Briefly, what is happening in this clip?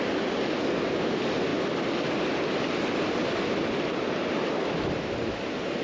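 Ocean surf washing up a sandy beach, a steady rush of water noise.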